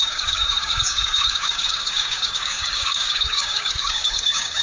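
Spinning fishing reel ticking and clicking faintly as the line is wound in under a bent rod.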